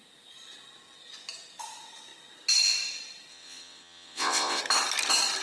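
Metal spoon clinking against a drinking glass and stirring ice cubes in it: one sharp clink about two and a half seconds in, then quick, continuous clinking and rattling of spoon and ice against the glass from about halfway on.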